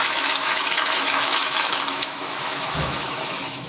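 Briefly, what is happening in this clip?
Zurn commercial toilet flushing.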